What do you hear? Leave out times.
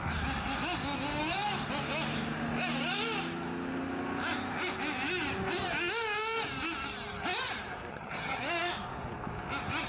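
Kyosho MP10 1/8-scale nitro buggy's engine revving up and down as it is driven, its pitch rising and falling over and over.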